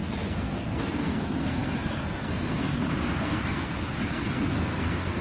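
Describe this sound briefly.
Freight cars of a long mixed freight train rolling steadily past: loud rumble of steel wheels on rail, with a continuous clickety-clack of wheels over the track and faint wheel squeal.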